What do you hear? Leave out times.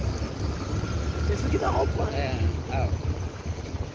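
Ride on a motorcycle through city traffic.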